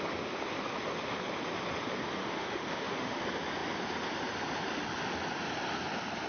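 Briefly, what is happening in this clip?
Water cascading over rocks in a small rocky waterfall, a steady rushing.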